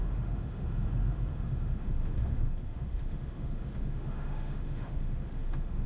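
Heavy truck's diesel engine running with a steady low rumble, with a few faint clicks over it.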